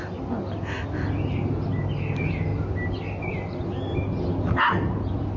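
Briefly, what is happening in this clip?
Small dogs barking.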